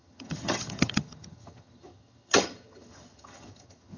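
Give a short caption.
Hand-working noises on a dirt bike: rattling and knocking of parts being handled.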